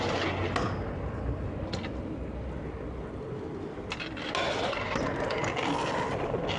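Stunt scooter grinding a metal handrail, with a sharp clack about half a second in, then its small wheels rolling on pavement and several more clacks later on.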